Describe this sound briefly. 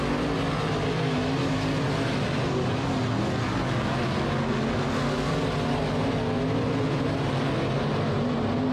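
Dirt late model race car engines running hard on a dirt oval, the engine pitch rising and falling again and again as the cars get on and off the throttle around the track.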